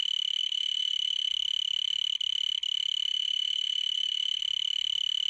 Cicadas with strong sound, after the rain, in park. Recorded with Zoom H5 (MHS6 - XY stereo head).
Área Metropolitana de Lisboa, Portugal